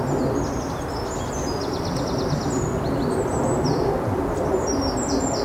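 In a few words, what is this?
songbird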